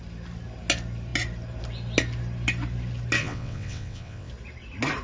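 Metal spoon stirring a wet chicken-and-herb salad in a metal wok, with a series of sharp clinks and scrapes as it strikes the pan, roughly every half second. A low steady hum runs under it and fades near the end.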